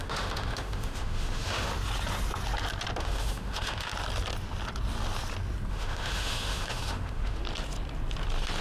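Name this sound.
paper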